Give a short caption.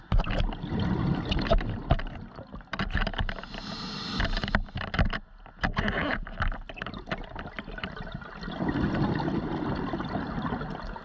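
Scuba diver breathing through a regulator.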